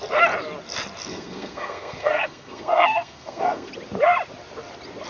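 Ethiopian wolves giving a series of short, high yelping calls, roughly one a second, some with a quick rise or fall in pitch and the loudest near the end: the excited alarm yelps of the pack mobbing intruders at its den.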